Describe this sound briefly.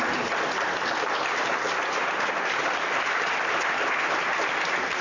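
Small audience clapping, a steady, even patter of many hands.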